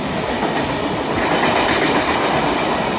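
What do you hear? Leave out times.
NSW TrainLink V set double-deck intercity electric train passing through a station without stopping. The carriages run by close.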